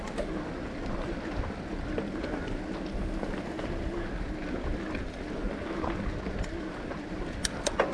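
Mountain bike riding along a dirt track: steady rumble of tyres and wind on the rider's camera, with a faint steady whine and a few sharp clicks and rattles near the end.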